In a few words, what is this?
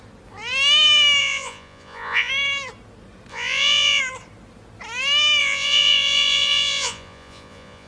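cat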